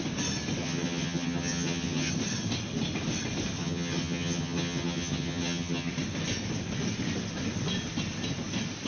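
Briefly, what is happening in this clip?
Train rolling past, its wheels clicking steadily over rail joints.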